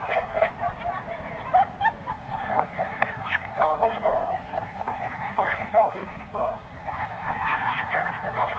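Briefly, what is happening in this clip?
A busload of passengers laughing and talking over one another, many voices at once, without a pause, over a steady low rumble, with the thin, muffled sound of an old cassette recording.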